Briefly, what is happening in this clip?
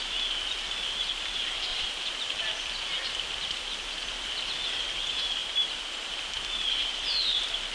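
Outdoor pond ambience in the rain: a steady high-pitched hiss.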